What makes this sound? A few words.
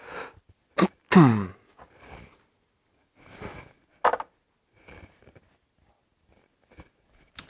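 sneeze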